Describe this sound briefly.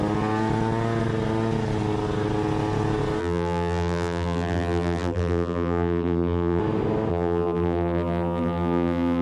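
Scooter engine running under way.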